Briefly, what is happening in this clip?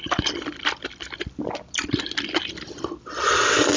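Loud wet slurping of an oyster and its juice straight from the half shell.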